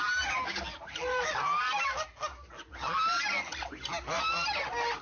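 A flock of domestic geese, brown Chinese geese among them, honking loudly. Many honks come in quick succession and overlap one another.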